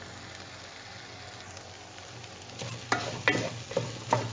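Chopped herbs and leeks sizzling in a steel pot that is running dry at the bottom. From about three seconds in, a wooden spoon stirs and scrapes against the pot in several sharp strokes.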